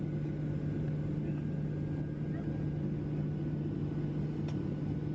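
Jet airliner taxiing, heard from inside the cabin: the engines' steady low hum and rumble with a few faint higher tones over it.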